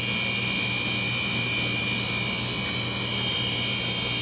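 Steady electrical hum with a faint high-pitched whine above it, unchanging throughout.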